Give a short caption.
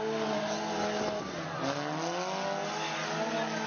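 Several demolition derby stock car engines revving hard and easing off over and over, their pitches rising and falling against each other as the cars drive and ram on the dirt track.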